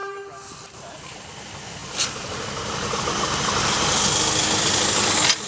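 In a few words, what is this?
diesel locomotive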